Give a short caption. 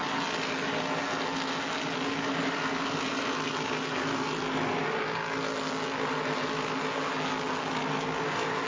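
Whelen Modified race cars' V8 engines running hard as the pack laps the oval, a steady, loud engine drone.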